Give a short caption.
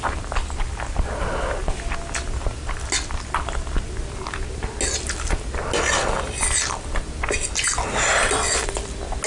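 Close-up mouth sounds of chewing masala Maggi instant noodles, with a metal fork clicking and scraping on the plate as noodles are twirled and lifted.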